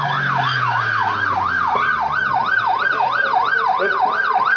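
Police car siren sounding a fast yelp, its pitch sweeping up and down about three times a second without a break. A faint low tone slides down in pitch under it during the first two seconds.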